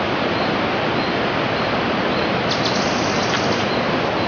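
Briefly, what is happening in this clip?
Forest ambience.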